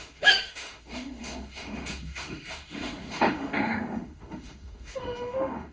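Six-week-old Maltese–Shih Tzu mix (Malshi) puppies making small growls and yips as they play, with a short high whine near the end.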